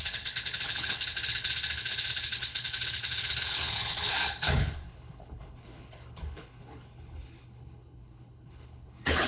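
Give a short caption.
Carpet power stretcher and hand tools being handled and set on the carpet.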